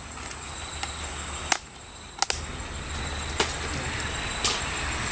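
A clear plastic container being handled and its lid worked open, making four sharp clicks about a second apart, over a steady low rumble and a high steady buzz.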